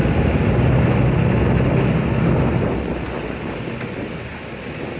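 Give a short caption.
Side-by-side off-road vehicle's engine running while driving on a gravel road, with easing off and picking up again several times.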